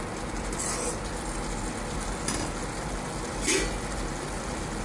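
Vermicelli cooking in boiling water in a nonstick kadai, a steady hiss, with a spatula knocking against the pan. One sharp clack about three and a half seconds in is the loudest sound.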